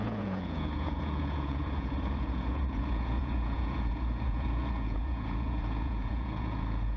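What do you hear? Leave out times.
ATV engine running steadily while riding along a dirt trail.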